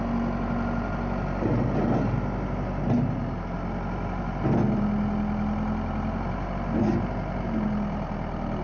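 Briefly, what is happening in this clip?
Case 4T390 four-cylinder diesel engine of a Case 580 Super L backhoe running under load as the loader is worked, its note shifting up and down.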